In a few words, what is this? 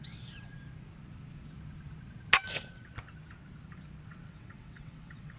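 air rifle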